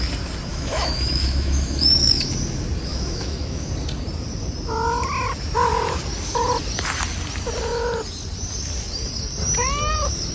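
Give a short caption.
A ginger-and-white cat meowing.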